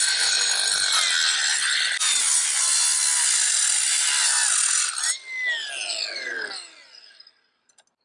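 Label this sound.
angle grinder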